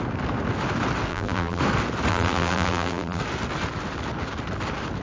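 Storm-force wind buffeting the microphone in a steady low rumble, over rough sea surging and breaking against a stone harbour wall.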